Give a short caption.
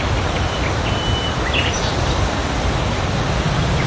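Wind rustling leaves as a steady hiss, with small songbirds chirping now and then.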